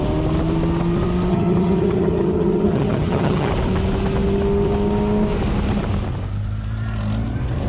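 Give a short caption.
2018 Kawasaki Versys 1000 GT's inline-four engine through an Akrapovic exhaust under way, pulling up through several gears with the pitch climbing and dropping back at each upshift.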